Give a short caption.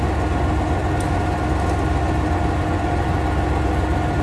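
Truck diesel engine running steadily to drive the hydraulic knuckle-boom crane as it lifts a combine harvester header.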